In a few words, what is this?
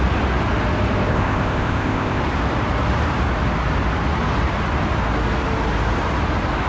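jet engine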